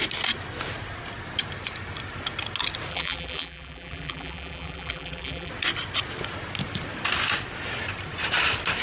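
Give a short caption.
Handling noises: sharp clicks and taps of small metal bait tins, with crackling of a clear plastic-bottle crayfish trap as the tins are put into it.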